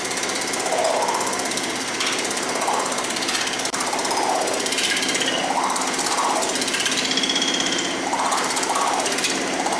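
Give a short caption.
P-Max Pullmax-style reciprocating power hammer running, its upper die hammering rapidly on a sheet-metal panel worked between round-faced dies. The sound is a fast, steady mechanical clatter with a constant high whine.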